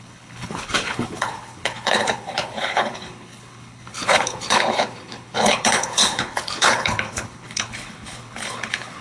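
Light metallic clinks and rattles from a cone wrench and an adjustable wrench being handled against a bicycle's rear hub and axle lock nut, in scattered clusters with short quiet gaps.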